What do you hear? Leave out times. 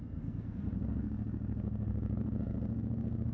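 Triumph Scrambler 1200 XC's parallel-twin engine running at low speed inside an underground car park. The engine note rises and falls a few times, with brief dips as the throttle is eased off.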